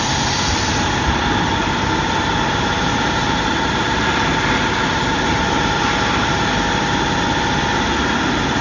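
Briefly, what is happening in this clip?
CO2 laser fabric cutting machine running: a steady hum with several whining tones under a hiss of air.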